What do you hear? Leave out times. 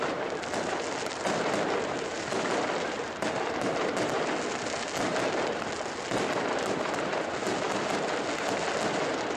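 Professional fireworks display: aerial shells bursting in quick succession, with constant crackling and popping.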